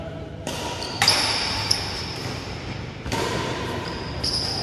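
Badminton rally: the shuttlecock is struck by rackets several times, the sharpest hit just over a second in, with players' footsteps on the court floor. A steady low hum runs underneath.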